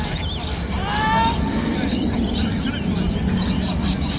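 Open-air sports-field ambience: distant voices of rugby league players and spectators, with birds chirping and a couple of gliding calls about a second in.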